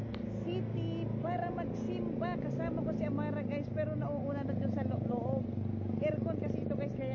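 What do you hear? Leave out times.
Street traffic: a vehicle engine running as a steady low hum.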